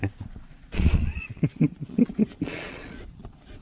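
A horse right beside the microphone, taking a run of quick hoof steps about halfway through, at about five a second.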